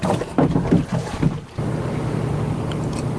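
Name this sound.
boat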